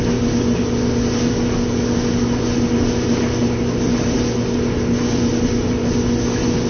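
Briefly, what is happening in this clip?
A steady machine hum, even in pitch and loudness throughout.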